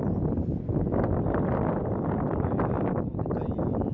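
Wind buffeting the camera microphone, a loud, steady, low noise.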